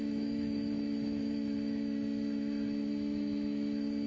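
Multirotor camera drone's motors and propellers running at a steady pitch: a loud, even buzz made of several close tones.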